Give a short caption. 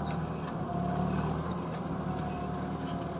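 Fendt 415 Vario tractor's diesel engine running steadily under load while pulling a Kverneland ED85 four-furrow mounted plough through the soil, with a whine that wavers slightly in pitch above the low engine note.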